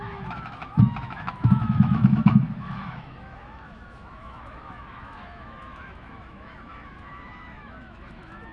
neoscenes: high school football game
AZ, USA